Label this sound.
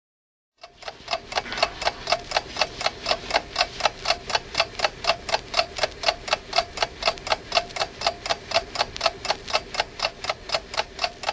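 ticking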